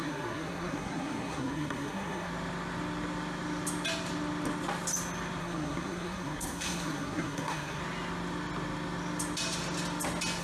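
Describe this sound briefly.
Sunrise PM-120LT 120-ton CNC hydraulic punching machine running a punch program.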